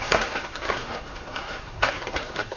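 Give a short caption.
Packaging rustling and crinkling as it is handled, in irregular bursts of small crackles.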